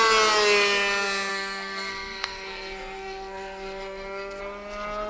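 Gasoline engine of a radio-control model plane running in flight. Its buzz is loudest as it passes close, dips in pitch about half a second in, then settles into a steady, fainter drone as it flies away.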